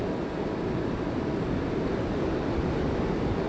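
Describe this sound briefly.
Multiplex EasyStar RC plane's electric motor and pusher propeller running steadily in flight, heard from a camera on board the plane: a rush of airflow noise with a thin, steady motor whine over it.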